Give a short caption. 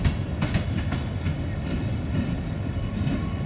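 A 060-EA1 electric locomotive shunting a rake of passenger coaches slowly through the station, the wheels clicking irregularly over rail joints and points over a steady rumble. It grows gradually louder as the train draws closer.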